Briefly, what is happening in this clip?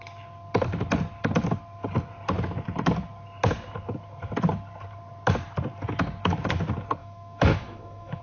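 Computer keyboard typing in irregular runs of keystrokes, with a few sharper, louder key strikes among them.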